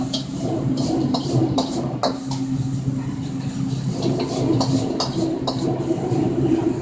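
Stir-frying in a wok: a metal ladle clanks and scrapes against the wok in irregular strikes, a few a second at times, over the steady roar and low hum of a restaurant wok burner.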